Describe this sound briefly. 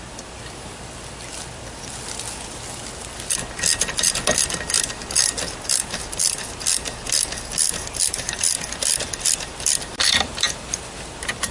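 Scattered metal clicks and taps of parts being fitted.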